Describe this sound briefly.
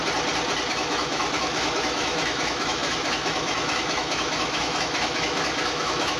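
Naturally aspirated Cummins 5.9 inline-six diesel idling steadily on its first run after installation, a continuous train of even firing pulses.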